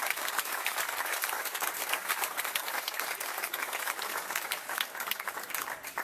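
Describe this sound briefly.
Audience applauding.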